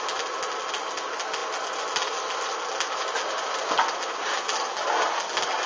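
A hanging padded bra burning, its flames crackling with many small irregular pops over a steady hiss.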